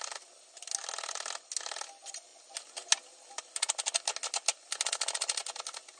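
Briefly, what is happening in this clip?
Kitchen knife dicing tomatoes, onion and garlic on a cutting board: a faint, irregular run of light taps and clicks.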